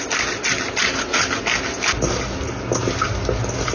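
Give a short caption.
Handling noise at a stainless steel kitchen sink: a plastic meat tray and a steel bowl knocking and clattering.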